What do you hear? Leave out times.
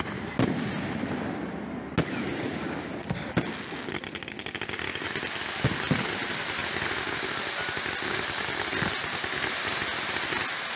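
Fireworks display.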